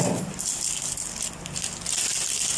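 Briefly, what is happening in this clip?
Plastic packaging bags crinkling and rustling softly as they are handled and unwrapped.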